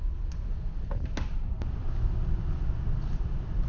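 Wind buffeting the microphone on a ferry's open deck, a heavy, uneven low rumble, with a few sharp clicks in the first two seconds.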